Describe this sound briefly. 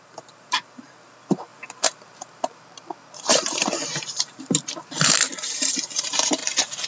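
A cardboard box of 2015 In The Game Superlative Hockey cards being handled and opened on a table: scattered taps and knocks.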